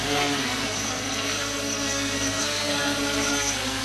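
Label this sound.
quadcopter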